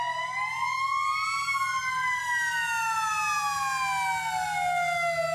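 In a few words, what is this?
fire truck siren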